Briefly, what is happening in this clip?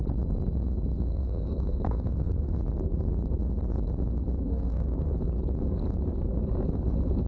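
Wind buffeting the microphone of an action camera on a moving mountain bike riding a dirt road: a steady deep rumble with scattered clicks and rattles from bumps.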